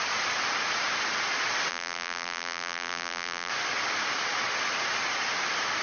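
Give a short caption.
Heavy rain pouring down steadily, a dense even hiss with no letup.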